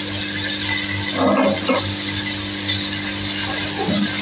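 Chicken pieces and onions frying in oil in a metal pan, with a steady sizzle. A metal slotted spoon scrapes against the pan a few times as the chicken is stirred.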